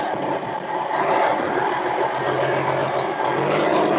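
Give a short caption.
Forklift engine running steadily.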